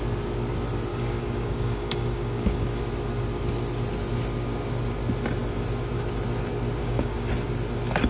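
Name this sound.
spoon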